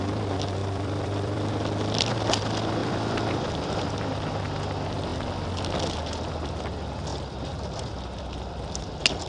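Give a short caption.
Engine of an off-road vehicle driving on a gravel dirt track.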